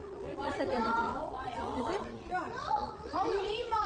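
Several children's voices talking and calling out over one another, with no clear words.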